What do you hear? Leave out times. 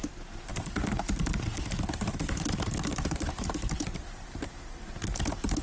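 Typing on a computer keyboard.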